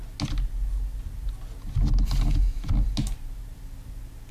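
A handful of sharp computer mouse clicks, spread unevenly: one about half a second in, a small cluster near the middle and two close together a little later.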